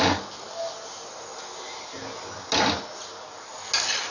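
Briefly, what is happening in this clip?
A flat metal spatula pressing and scraping a paratha against a hot tawa.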